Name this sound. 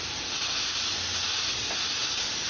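airbrush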